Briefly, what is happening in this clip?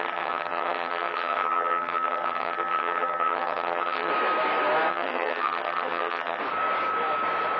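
CB radio receiving long-distance skip on channel 28: steady static, a thin whistling tone that runs through most of it with small jumps in pitch and a few breaks, and faint unintelligible voices under the noise.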